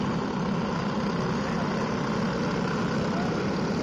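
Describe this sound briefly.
A pack of dirt-track racing kart engines running together around the oval in a steady drone.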